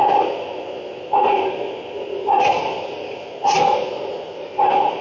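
A person breathing out sharply through the nose in a steady rhythm, five times, about once a second, during a held yoga twist.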